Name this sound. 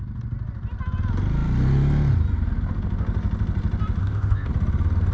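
motorcycle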